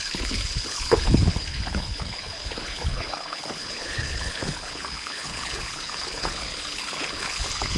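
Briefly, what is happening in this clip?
Footsteps on a rusty steel footbridge.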